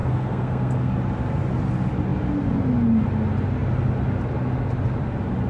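Steady engine and road rumble inside a moving van's cabin, with a short low falling tone about two and a half seconds in.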